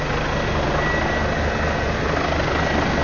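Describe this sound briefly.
Helicopter running on the ground: a steady turbine whine over an even, low rotor beat.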